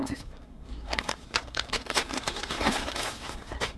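Paper wrapping around a potted plant crinkling and rustling as it is handled and unwrapped, in quick irregular crackles.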